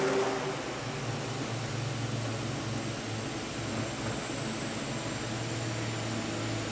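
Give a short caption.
Supercharged 5.0-litre V8 of a 1993 Mustang Cobra with a Vortech S-trim blower, running on a chassis dyno.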